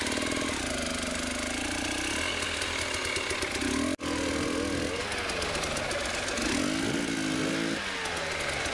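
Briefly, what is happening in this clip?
KTM 300 EXC TPI two-stroke enduro motorcycle engine being ridden over rough terrain, the throttle opened and closed again and again so the engine note rises and falls in short revs.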